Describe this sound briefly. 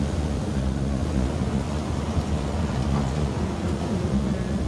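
Steady road and engine noise inside the cabin of a coach bus cruising on the highway.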